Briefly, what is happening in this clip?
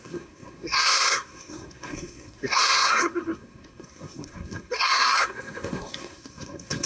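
Goat bleating repeatedly.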